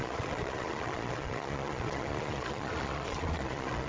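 Steady low background rumble with a hiss and no distinct events.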